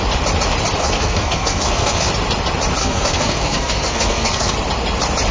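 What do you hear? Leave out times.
Indian Railways passenger train passing at a distance: a steady low rumble with a scatter of light irregular ticks throughout.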